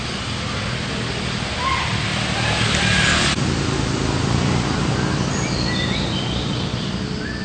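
Outdoor ambience: a steady low rumble, a brighter hiss that cuts off suddenly a little under three and a half seconds in, and scattered short high chirps in the second half.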